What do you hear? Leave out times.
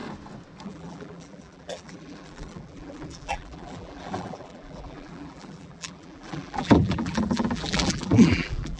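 Clunks and knocks against a canoe hull with some water splashing as a shot carp is brought aboard and handled on the canoe floor.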